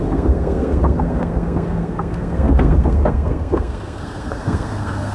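Wind buffeting and a low rumble from a camera mounted on the outside of a Toyota Tundra TRD Pro driving along a rough dirt trail, with scattered knocks from the tyres and suspension over the ground. About four seconds in it drops to a quieter, steady low hum.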